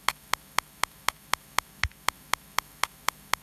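Studio One 4's software metronome clicking eighth notes at 120 BPM in 4/4: an accented beat-one click every two seconds, beat clicks on each half second, and offbeat clicks between them. In the second half the offbeat clicks get quieter and then drop out as the offbeat level is turned down.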